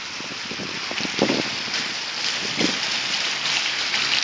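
Fountain water pouring down a central column and splashing into its basin, a steady rush of falling water.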